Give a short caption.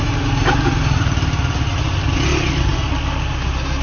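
JCB backhoe loader's diesel engine running steadily.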